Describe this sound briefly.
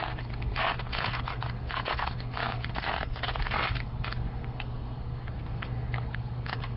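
A 3x3 Rubik's cube being solved by hand: quick runs of plastic clicking and clacking as its layers are twisted.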